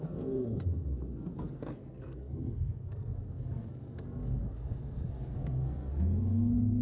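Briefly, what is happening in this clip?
Bass boat outboard engine running steadily at low speed.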